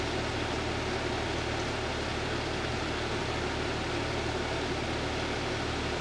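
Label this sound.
siren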